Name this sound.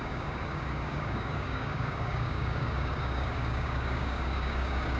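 truck engine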